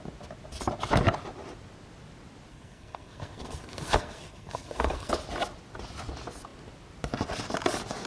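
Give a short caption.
Cardboard boxes and clear plastic packaging being handled: scattered rustling, scraping and light knocks as items are shifted and a boxed figure is opened.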